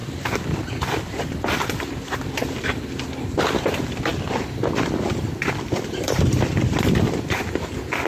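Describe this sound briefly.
A horse walking through dry fallen leaves: each hoof crunches and rustles the leaf litter, giving an irregular crackle.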